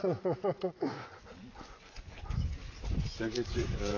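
A person's voice in short, quickly repeated syllables for about the first second. After that comes a quieter stretch with a low rumble and a few brief bits of voices.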